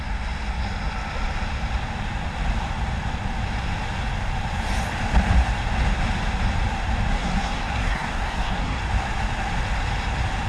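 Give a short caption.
Wind rushing over the microphone of an action camera on a moving vehicle, with a steady engine tone and road noise.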